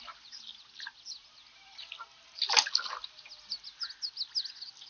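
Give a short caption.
Canoe paddle strokes.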